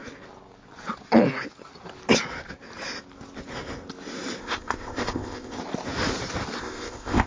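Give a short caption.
Suzuki LTZ400 ATV's single-cylinder four-stroke engine running and revving as it is ridden over rough ground, with scattered knocks and rattles from the machine jolting over rocks.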